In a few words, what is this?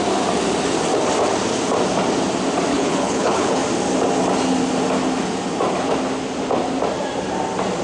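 electric train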